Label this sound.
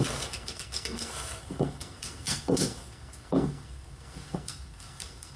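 car interior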